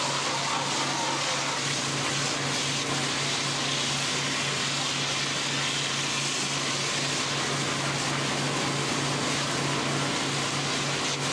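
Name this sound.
fire hose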